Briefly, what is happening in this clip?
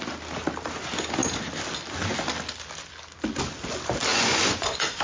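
Plastic wrapping crinkling and cardboard packing rustling as a bagged string-trimmer powerhead is pulled out of its shipping box.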